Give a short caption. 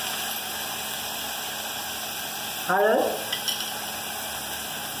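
Chopped onions frying in oil in a pot, a steady sizzle.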